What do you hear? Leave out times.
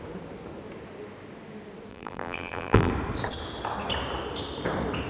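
Table tennis doubles rally: the celluloid ball clicking off rubber-faced paddles and the table in quick succession, with sneakers squeaking on the wooden hall floor.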